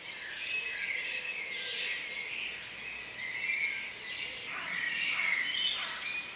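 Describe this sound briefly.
Birds chirping and singing in short, busy phrases.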